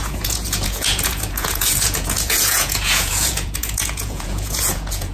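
Crinkling and tearing of a Panini Adrenalyn XL trading-card pack wrapper as it is ripped open by hand and the cards are pulled out. There is a run of crackles with sharper snaps about a second in and again later.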